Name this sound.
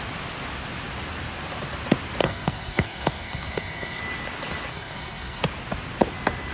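insects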